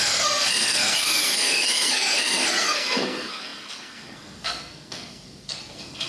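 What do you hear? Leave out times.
Electric hand drill working into a steel frame in two long spells, its whine rising and falling over and over as the trigger is eased on and off. In between come sharp clicks and light metal knocks.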